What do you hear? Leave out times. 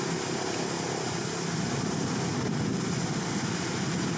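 Wind rushing across the microphone outdoors, a steady noisy rumble that grows slightly louder.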